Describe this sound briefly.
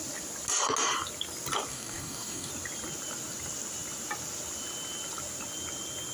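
Chicken nuggets deep-frying in a pan of oil with a steady sizzle.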